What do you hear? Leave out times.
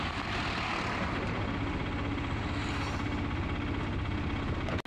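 Auto-rickshaw engine running steadily on the move, with wind and road noise heard from inside the open cab.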